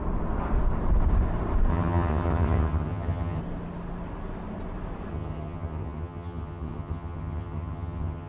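Jaguar F-Type Project 7's supercharged V8 and road noise heard from inside the cabin while driving, loud at first and dropping sharply about two and a half seconds in to a quieter, steady rumble.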